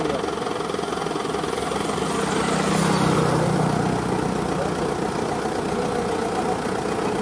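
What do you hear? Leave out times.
Diesel engine of a loaded Mitsubishi Fuso 220PS 6x4 cargo truck running as it approaches.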